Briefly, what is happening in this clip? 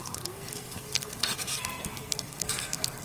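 Hot oil sizzling in a miniature wok, with metal clinks and crackles as the fried fritters are scooped out with a small metal slotted ladle.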